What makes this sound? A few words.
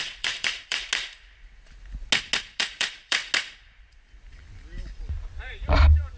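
pistol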